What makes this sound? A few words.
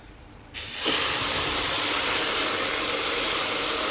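pouring water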